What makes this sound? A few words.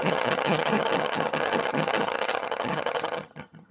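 electric motor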